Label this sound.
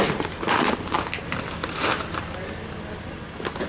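plastic bag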